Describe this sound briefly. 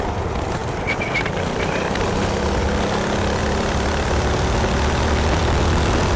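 Modified Honda GX200 single-cylinder engine on a go-kart with a torque-converter drive, heard from onboard while running at speed. Its pitch climbs slowly.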